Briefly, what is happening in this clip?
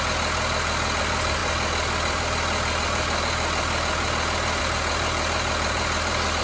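2003 Cummins ISC 8.3-litre inline-six diesel idling steadily.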